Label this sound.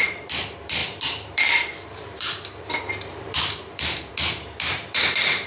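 hammer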